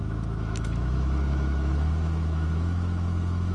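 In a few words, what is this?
truck engine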